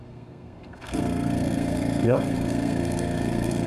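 General Electric CG ball-top refrigerator compressor, its dome cut open, switched on about half a second in and running with a steady hum and a rapid, even clatter. It is starting unloaded, the hydraulic unloader holding the suction reed open with no compression until oil pressure builds.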